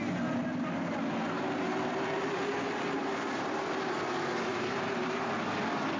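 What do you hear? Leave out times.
A field of late model stock car V8 engines running together as the cars circle the oval.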